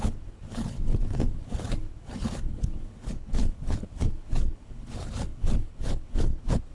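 Eyeshadow brush stroked over a mannequin's eyelid, close-miked: soft, short scratchy brushing strokes, about three a second, each with a light thud.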